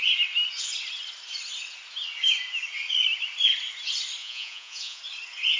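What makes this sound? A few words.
bird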